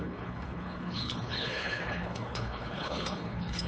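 Small scattered metal clicks and scrapes as circlip pliers are worked into a clutch master cylinder bore to grip its internal circlip, the pliers fouling the housing, over a steady low hum.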